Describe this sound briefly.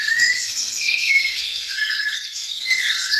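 White-necked thrush (sabiá-coleira) singing.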